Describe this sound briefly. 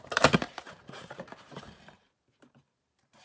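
Crinkling and tearing of a trading-card blaster box and its plastic-wrapped card packs as they are opened by hand, in irregular bursts with two short pauses.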